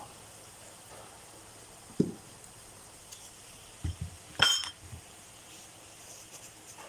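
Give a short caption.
A metal spoon clinking and tapping against a ceramic bowl as saffron liquid is stirred: scattered light clinks with pauses between.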